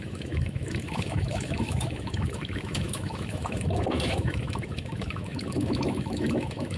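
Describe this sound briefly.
Sea water lapping and trickling against the side of a small outrigger boat over a steady low rumble.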